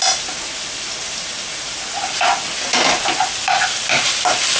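Scrambled tofu and leeks sizzling in oil in a frying pan, stirred and scraped with a spatula. A steady frying hiss runs throughout, with one scrape just after the start and a run of quick spatula strokes against the pan through the second half.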